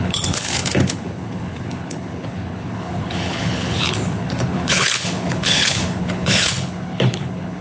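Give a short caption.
A steady low machine hum with occasional sharp metallic clinks.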